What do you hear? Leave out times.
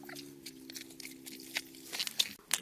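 Water splashing and dripping as a dip net is swept and lifted through a shallow stream, with wading steps.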